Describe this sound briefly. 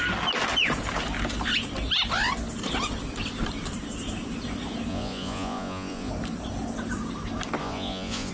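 Mynas and other birds at a feeding table calling and flapping.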